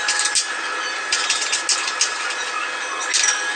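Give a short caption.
Kitchen knife chopping red chili on a plastic cutting board: irregular sharp taps of the blade striking the board.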